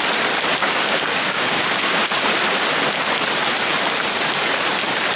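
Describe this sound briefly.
Steady rain falling on forest leaves, an even patter with a few louder individual drops ticking close by.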